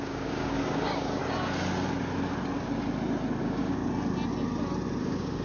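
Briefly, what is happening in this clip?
An engine runs with a steady drone.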